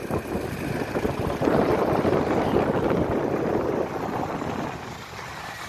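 A heavy engine running with a rough rumble. It grows louder about two seconds in and eases off near the end.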